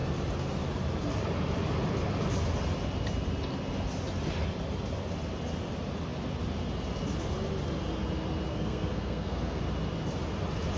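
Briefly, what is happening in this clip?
City transit bus underway, a steady engine and road rumble with a few brief rattles and knocks.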